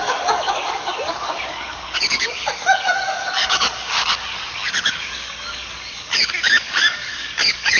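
Macaws squawking and screeching, a string of short, harsh calls one after another.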